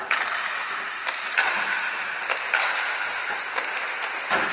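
Inline hockey skate wheels rolling on a plastic rink floor, with about seven irregular sharp clacks of sticks and pucks striking.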